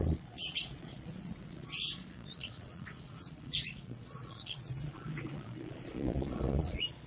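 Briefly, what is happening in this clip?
Many caged small songbirds chirping at once: dense, overlapping high, short chirps and tweets.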